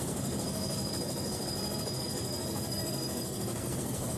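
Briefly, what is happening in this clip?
Bell 206B3 JetRanger helicopter running on the ground, heard from inside the doorless cabin: a steady loud rotor wash and turbine whine from its Allison 250 turboshaft.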